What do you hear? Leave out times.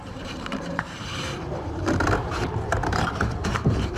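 Scissors snipping through large sheets of printed paper in irregular runs of cuts, with the paper rustling and scraping as the sheets are moved.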